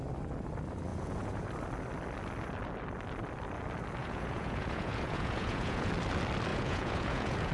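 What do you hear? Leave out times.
Kawasaki Zephyr 550 air-cooled inline-four motorcycle running along the road, with wind rushing over the bike-mounted microphone.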